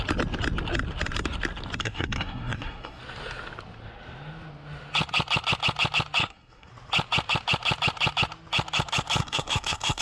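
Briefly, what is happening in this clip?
Airsoft electric gun firing three full-auto bursts: rapid, evenly spaced clacks over the steady whir of its gearbox motor.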